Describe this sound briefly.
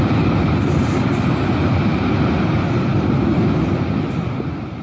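Lava fountain roaring at Kīlauea's summit vent.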